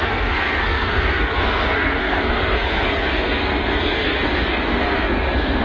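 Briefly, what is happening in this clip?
Antonov An-124's four Progress D-18T turbofans at takeoff power during the takeoff roll: loud, steady jet engine noise with a deep rumble.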